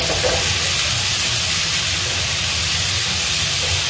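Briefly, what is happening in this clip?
Squash sizzling steadily as it stir-fries in a frying pan over a gas burner, with a steady low hum underneath.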